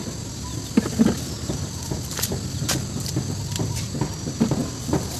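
Scattered snaps, clicks and rustles of harvested lemongrass stalks being trimmed with a knife and galangal rhizomes being handled, over a low steady background rumble.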